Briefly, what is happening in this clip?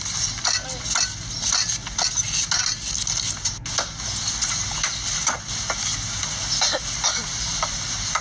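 Knives peeling raw sweet potatoes by hand: a run of short, quick scraping and cutting strokes, several peelers at once.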